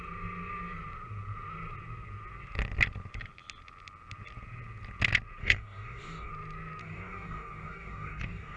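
Danchee RidgeRock RC truck's electric motor and gears whining steadily as it drives through snow, heard from a camera mounted on the truck. A couple of sharp knocks about two and a half seconds in and two more around five seconds in come from the truck jolting over bumps.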